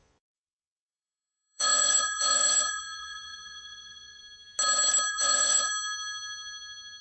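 Telephone bell ringing twice, starting about two seconds in and about three seconds apart; each ring is a quick double ring-ring whose tone hangs on and fades away.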